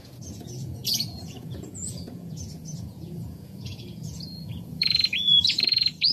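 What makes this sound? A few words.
tailorbird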